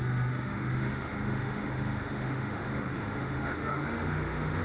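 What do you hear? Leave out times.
Jet boat engine running hard under way, its note stepping up and down several times as the throttle changes, over the rush of water and wind.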